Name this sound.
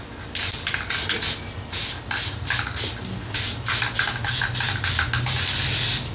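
spray can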